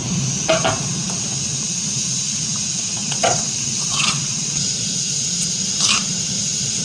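Light knocks and clinks of a pan and kitchen utensils on a small gas-cylinder burner: two sharp ones close together about half a second in, and a few softer ones later. A faint steady hiss runs underneath.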